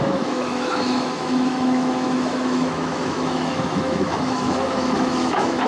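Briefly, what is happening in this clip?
Sunward SWE210 crawler excavator's diesel engine running steadily as it digs soil, with scattered sharp clanks and knocks from the working bucket and arm.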